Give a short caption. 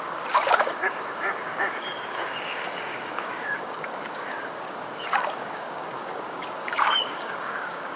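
Small waves washing over a pebble shore, a steady hiss, with scattered short calls from sea birds.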